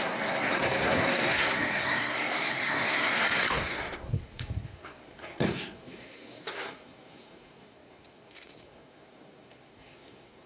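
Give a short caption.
Butane jet torch lighter.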